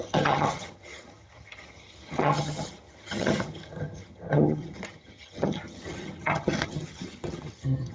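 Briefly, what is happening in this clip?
Metal knocks, clanks and scraping as the combustion cover with its inducer blower attached is worked loose and pulled off a Weil-McLain Ultra 3 boiler's heat exchanger and handled. The sounds come as separate irregular knocks.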